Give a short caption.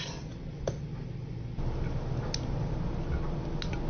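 Metal tongs clinking and tapping against a ceramic platter as pieces of sautéed chayote squash are set down, a scattering of light clicks.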